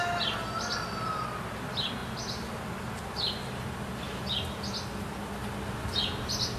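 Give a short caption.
Outdoor birds chirping.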